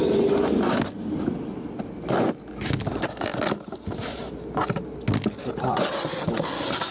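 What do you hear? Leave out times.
A cardboard shipping case being opened by hand.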